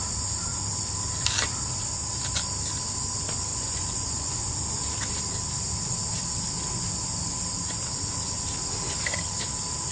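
A steady, high-pitched drone of insects, with a few faint light ticks as braided bank line is handled and worked through a lashing loop.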